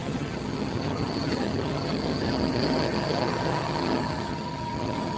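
Running noise of an Indian Railways passenger train heard from inside the coach: a steady rumble, joined about half a second in by a thin, high, steady wheel squeal, and a fainter lower squeal in the second half.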